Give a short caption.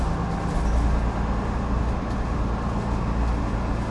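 A bus's Cummins ISLe 8.9-litre inline-six diesel running under way with a ZF 6HP604C six-speed automatic gearbox, heard from inside the passenger cabin. It is a steady low engine drone with a thin whine above it.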